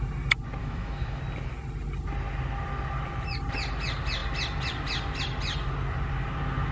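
Steady low rumble of diesel locomotive engines, with a bird giving a quick run of about nine falling calls in the middle and a single sharp click about half a second in.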